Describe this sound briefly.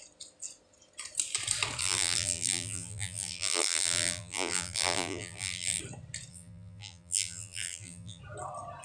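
A person chewing food eaten by hand, with scattered wet mouth clicks and small crackles.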